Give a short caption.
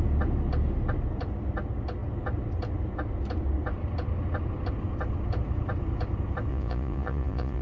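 DAF CF 480 truck's diesel engine running steadily, heard from inside the cab, with a regular light ticking over the low engine rumble.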